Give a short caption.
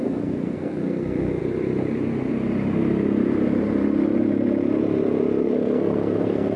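A motor vehicle passing along the road.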